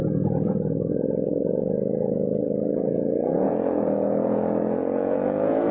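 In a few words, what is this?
motorcycle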